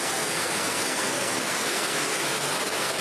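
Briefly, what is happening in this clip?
Muddy water rushing and splashing as a Land Rover Defender 90's wheels plough through a deep water-filled rut.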